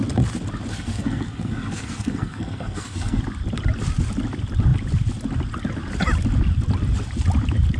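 Kayak moving through water while trolling: water sloshing against the hull and wind rumbling on the microphone, with a few thumps.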